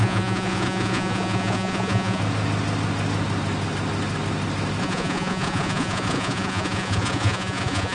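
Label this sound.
truck engine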